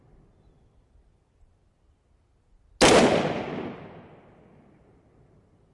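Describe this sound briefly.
AR-15 rifle firing single shots of 55-grain .223 factory ammunition: three shots.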